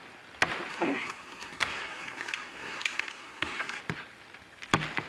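Cut bamboo pole being pulled out through a thicket: irregular sharp hollow knocks as it strikes other stems, about eight or nine of them, over rustling brush and leaves.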